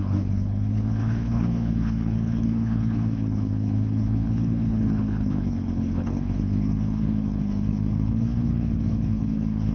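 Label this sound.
UTV engine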